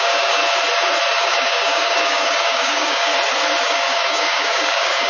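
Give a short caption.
Silverfish 28 MH/s Litecoin ASIC miner running under full mining load. Its cooling fans make a loud, steady rushing noise with a constant mid-pitched hum.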